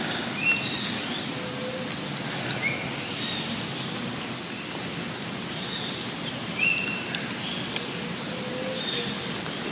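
Wild birds calling: many short chirps and whistles from several birds, the two loudest notes about a half and one and a half seconds in, over a faint low background rumble.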